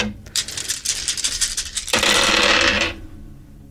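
Astrology dice being shaken and rolled: a rattle of many small hard clicks that grows into a louder clatter about two seconds in, then dies away.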